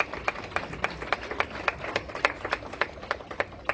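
A small group of people applauding by hand, the separate claps clearly distinct rather than blended into a roar.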